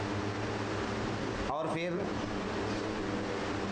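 A steady low hum with an even hiss beneath it. A man speaks two words about two seconds in.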